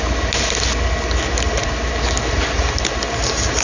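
A few faint clicks and light rubbing from a plastic action figure being handled as its torso joint is bent, over a low steady hum.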